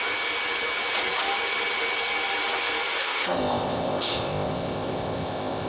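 Air blower on a coal forge running with a steady rushing hiss, its tone changing abruptly about halfway through. A few light metallic clinks of hot iron stock against the forge come about a second in and again just past four seconds.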